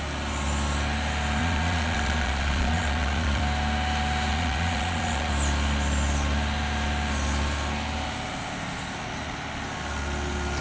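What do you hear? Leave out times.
Doosan DX55 mini excavator's Yanmar 4TNV diesel engine running under load while the machine digs soil.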